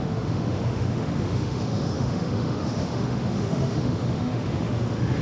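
Steady outdoor background noise, with a few faint, high bird chirps in the middle.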